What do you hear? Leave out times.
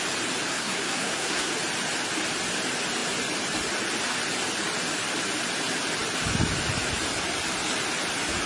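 Steady rush of a stream flowing over rocks.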